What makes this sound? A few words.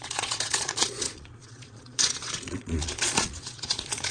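pack wrapper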